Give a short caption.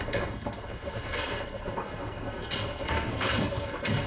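Chopsticks and tableware clinking and knocking against bowls, plates and a metal hot pot in scattered, irregular clatters.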